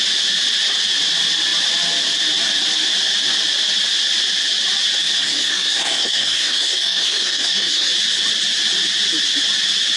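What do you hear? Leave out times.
Insect chorus in a steady, high-pitched drone that holds unbroken and even throughout.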